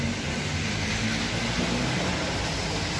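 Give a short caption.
Traffic on a wet city street: steady tyre hiss and engine hum from passing cars.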